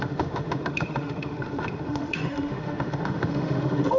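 Rapid mechanical ticking and whirring, about eight ticks a second, from the flying mechanical turtle's clockwork wings, with a couple of brief high tones.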